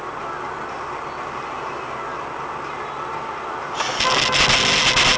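Steady road and tyre noise of a car moving at motorway speed, as picked up inside the cabin. About four seconds in, a much louder, harsh crackling noise starts and lasts to the end, with a faint steady tone under it.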